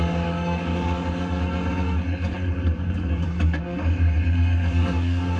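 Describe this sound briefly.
Spec RX-7 race car's Mazda rotary engine at high revs, pulling hard through a gear just after an upshift.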